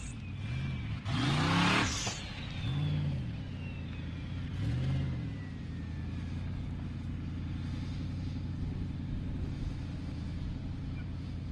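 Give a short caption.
Formula Offroad competition car engine idling with short throttle blips.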